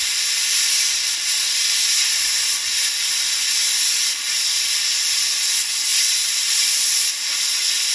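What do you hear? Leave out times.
Oxy-acetylene torch with a scarfing tip giving a steady, unbroken hiss as its oxygen jet gouges weld off steel, blowing out the molten metal to separate the weld from the base plate.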